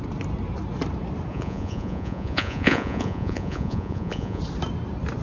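A tennis ball being rallied with racquets against a concrete wall: a string of sharp knocks from racquet strikes and the ball hitting the wall and court, the loudest about three seconds in, over steady low background noise.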